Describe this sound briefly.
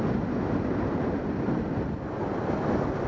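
Steady rushing wind noise on the microphone of a paraglider pilot's camera, from the airflow of flight.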